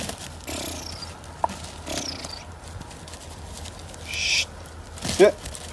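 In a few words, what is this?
human voice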